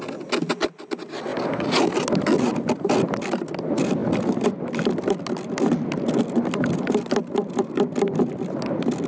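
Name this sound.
model rocket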